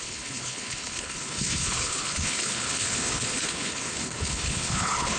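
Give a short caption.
Steaks sizzling and crackling on a wire grill over charcoal.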